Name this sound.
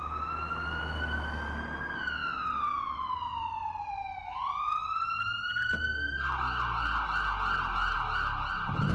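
siren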